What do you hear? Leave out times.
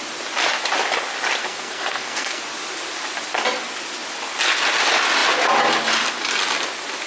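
A plastic poly mailer bag crinkling and rustling as it is handled and cut open with scissors.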